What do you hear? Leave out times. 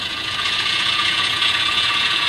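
HO scale model train running on the track.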